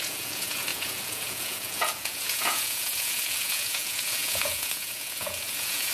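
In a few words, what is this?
frying vegetables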